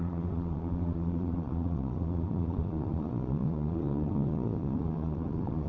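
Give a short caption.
Steady low rumble of city traffic.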